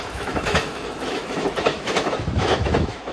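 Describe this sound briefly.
JR East E129-series electric train running away along the track, its wheels clacking over the rail joints, the sound fading as it goes.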